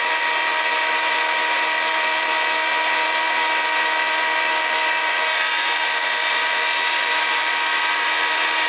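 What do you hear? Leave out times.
Surface planer running at full speed, its four-knife cutter block turning at 4,200 rpm with a steady whine, while a rough-sawn board is pushed over the cutters and planed flat. The hiss of the cut changes several times as the board is fed through in passes.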